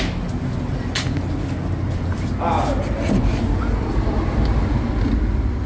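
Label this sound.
background noise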